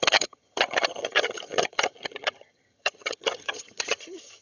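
Handling noise on an action camera's own microphone: irregular knocks, clicks and scrapes as hands grip and move the camera.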